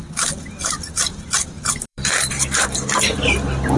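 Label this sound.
fish scaling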